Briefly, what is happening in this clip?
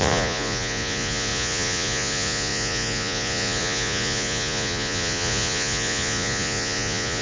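Compressed-air gravity-feed spray gun spraying clear coat.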